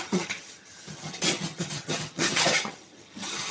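Cardboard shipping box being opened by hand: a run of scrapes, taps and rustles as its flaps are worked loose, ending in a softer rubbing as the lid flap slides open.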